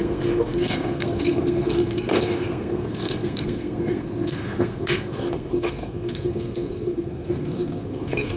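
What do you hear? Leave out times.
Metal keys on a key ring and a metal snap hook clinking and jangling as they are handled, with scattered sharp metallic clicks, three of them standing out.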